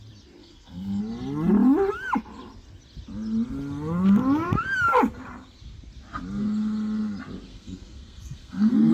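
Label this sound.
cattle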